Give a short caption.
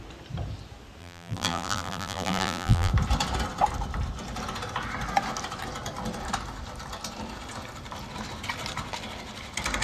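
Metal hand-cranked meat grinder turning, its auger and cutter working through chunks of raw meat with a dense, rapid grinding rattle.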